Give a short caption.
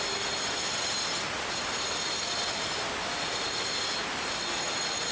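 Handheld angle grinder with an abrasive disc grinding a stone surface: a steady, loud grinding hiss with a high ringing whine.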